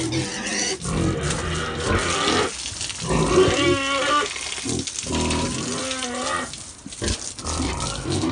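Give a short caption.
Young pigs grunting and squealing in a pen.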